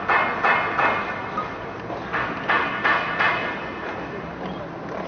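Royal Life Guards drilling in formation: boots stamping and rifles handled in unison, heard as two quick runs of about four sharp strikes each, the second run about two and a half seconds in.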